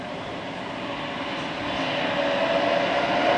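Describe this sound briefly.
Jet airliner engines.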